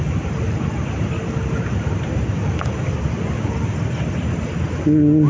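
Crickets chirring in a steady, high, unbroken drone. About four and a half seconds in, a louder, low, long held call starts, with small steps in pitch, and carries on to the end.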